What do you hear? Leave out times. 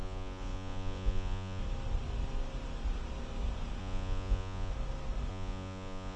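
Steady aircraft turbine noise on a military airfield ramp: a constant hum with several held tones under a hiss.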